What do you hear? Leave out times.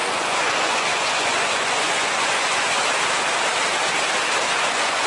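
Steady rush of a fast, swollen river pouring over rocks and through rapids.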